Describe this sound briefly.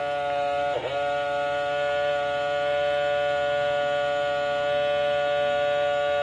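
Electric food vacuum sealer's pump running with a steady hum as it sucks the air out of a reusable vacuum storage bag through a hose on the bag's air valve.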